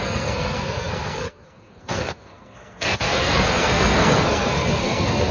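Small ocean waves breaking and washing up on a sandy beach: a steady rushing surf noise that drops out abruptly for about a second and a half partway through, then returns slightly louder.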